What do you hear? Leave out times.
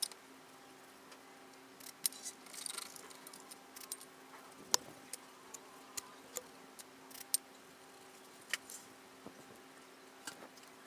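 Scattered light clicks and metallic taps from hand tools and metal parts being handled during engine work, over a faint steady hum.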